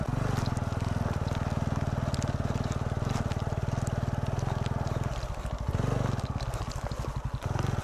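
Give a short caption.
TVS Ronin's 225 cc single-cylinder engine running at low speed under load as the motorcycle rides a rocky, slippery dirt track, its firing pulses steady and close-miked.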